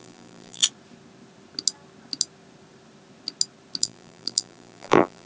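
Computer mouse clicks, sharp and scattered, mostly in quick pairs, about eight groups in all, with a louder single knock about four and a half seconds in.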